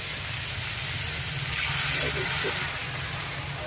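Water poured into hot masala paste frying in a kadhai, setting off a sizzle and hiss that swells to its loudest about two seconds in and then eases.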